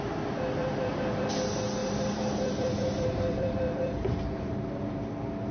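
MTR M-Train passenger door closing: a rapidly pulsing door-closing warning tone for about three seconds, with a hiss partway through, then a sharp thud as the door shuts about three and a half seconds in. A steady hum from the train follows.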